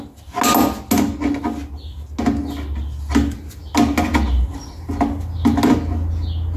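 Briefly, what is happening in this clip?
Irregular clicks, taps and light knocks, some in quick clusters, as an air compressor's tube and its fitting are handled and worked into their connection by hand.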